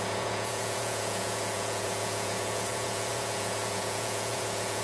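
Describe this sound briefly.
Spray-painting equipment running steadily for a truck primer job: a constant hiss over an even machine hum with several steady tones.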